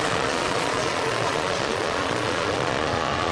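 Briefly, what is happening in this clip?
A field of USRA Modified dirt-track race cars racing, their V8 engines running hard together in a loud, unbroken drone as the pack laps the oval.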